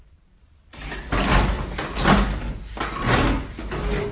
Me opening and closing wooden blinds. Recorded with an iPhone mic.
open, blinds, close